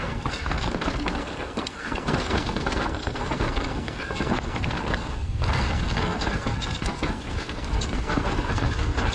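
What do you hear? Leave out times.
Electric mountain bike riding fast downhill over a rough forest trail: tyres rolling on dirt and loose stones, with a constant rattle and frequent knocks from the bike over bumps.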